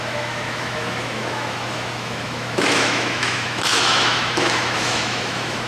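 Roller hockey play: sharp knocks of stick and puck, a first one about three seconds in and a louder one about a second later, each ringing on in the large hall, over a steady low hum.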